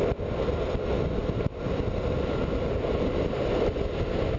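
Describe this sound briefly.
Longboard wheels rolling fast on asphalt: a steady, loud rumbling roar.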